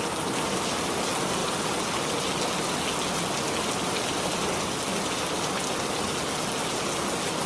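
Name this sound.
rain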